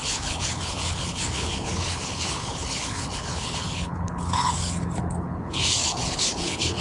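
Small brush scrubbing a rusty cast-iron drill press table wet with acetone and automatic transmission fluid, in fast back-and-forth strokes, working the rust into a slurry. The scrubbing breaks off briefly twice a little past halfway.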